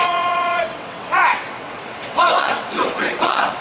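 Shouted drill commands on a parade ground: one long drawn-out call held on a steady pitch, then a string of short, sharp shouted calls, the loudest near the end.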